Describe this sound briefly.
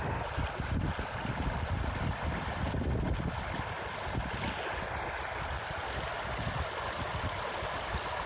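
Shallow river rapids rushing and gurgling over a rock ledge, with occasional low thumps and rumbles.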